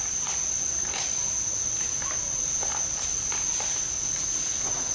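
A steady, high-pitched insect chorus drones on one unbroken tone, with scattered light clicks and rustles close by.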